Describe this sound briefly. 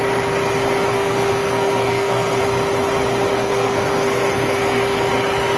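Bridgeport vertical milling machine running steadily with a constant hum.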